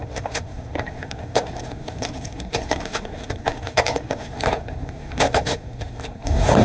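Cardboard shipping box being torn open by hand: scattered crackles and small rips of cardboard, with a louder bump of the box near the end.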